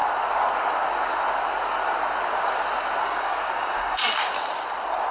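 A PCP air rifle shot about three and a half seconds in: a sharp crack with a second smack a moment after, over a steady outdoor hiss.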